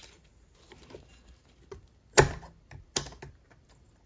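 Sharp metal clicks from a circlip being fitted into the groove of a turbocharger housing with circlip pliers. Two clicks stand out, one about halfway through and another under a second later, among fainter ticks and taps.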